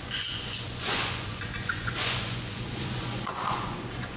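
Palm sugar tipped and tapped out of a stainless steel measuring cup into a steel mixing bowl: brief scraping and rustling with small metallic ticks. About three and a half seconds in, one sharp metal clink from the nested measuring cups or the bowl rim.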